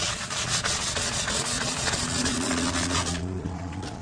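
A pad being rubbed back and forth by hand over a yellowed plastic ATV headlight lens, in fast, even, scratchy strokes that stop a little over three seconds in. It is abrading off the yellow oxidation to clear the lens.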